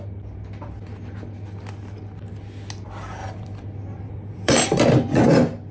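Kitchen knife sawing through a rolled flour-tortilla burrito against a countertop: a few loud scraping strokes about four and a half seconds in, after a stretch of faint clicks over a low steady hum.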